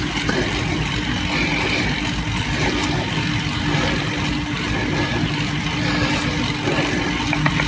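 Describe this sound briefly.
Stationary spin bike running with a steady low whir from its flywheel as it is pedalled.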